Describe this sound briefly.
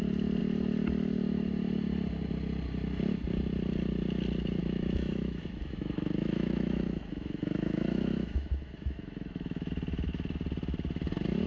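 Motocross bike engine heard close up from the rider's own helmet camera.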